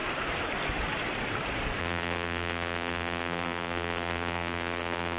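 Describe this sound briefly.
Water of a shallow stream rushing steadily over rocks and small cascades.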